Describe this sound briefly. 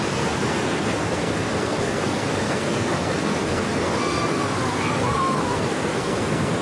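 Steady rushing roar of a high, fast river pouring over rock ledges in whitewater rapids.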